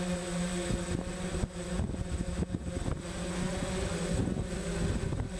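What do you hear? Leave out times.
Homemade quadcopter's electric motors and propellers whirring, heard through the onboard GoPro's microphone, their pitch rising and falling as it manoeuvres. Wind rumbles on the microphone underneath.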